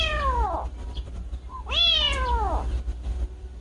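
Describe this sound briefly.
Young tabby kitten meowing.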